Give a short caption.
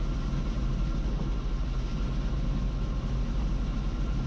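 Bizon Rekord combine harvester running steadily: a heavy low drone with a faint steady whine above it.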